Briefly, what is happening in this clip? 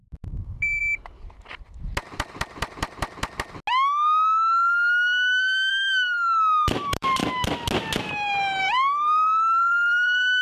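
Police car siren sounding, cycling between long wails that rise and fall slowly in pitch and stretches of fast pulsing.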